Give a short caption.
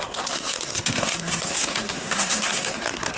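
Clear plastic shrink-wrap crinkling and crackling in irregular bursts as it is torn and peeled off a sealed box of baseball cards and the packaging is handled.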